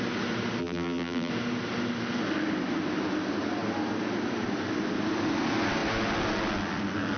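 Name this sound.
motocross bikes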